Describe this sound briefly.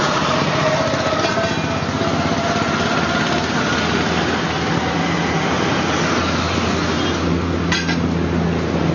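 Steady roadside traffic noise from passing vehicles, with horns honking now and then and a few sharp clinks.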